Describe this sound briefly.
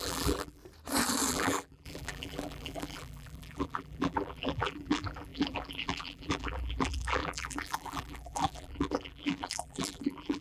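Close-miked eating of spicy seafood ramyeon: a dense run of wet chewing and mouth clicks.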